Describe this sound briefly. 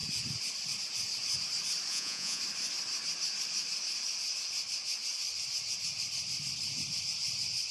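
Chorus of cicadas singing steadily.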